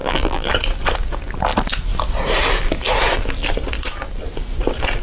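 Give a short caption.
Close-miked eating: a person biting and chewing thick, gelatinous strips of food in chili sauce, plus a mouthful of rice, with many irregular sharp bites and wet chewing noises.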